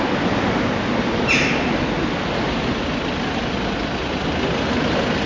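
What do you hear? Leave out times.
Steady rumble of street traffic, with six short, sharp, high chirps scattered through it standing out as the loudest sounds.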